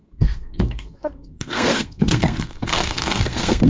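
Plastic shrink wrap being torn and crinkled off a sealed trading card box, a dense rustling that starts about one and a half seconds in. A loud thump comes near the end.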